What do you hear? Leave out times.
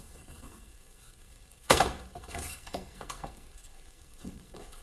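Scattered light clicks and knocks of a PCB and a plastic developer tray being handled.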